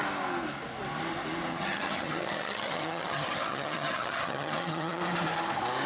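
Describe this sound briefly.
A car engine revving hard.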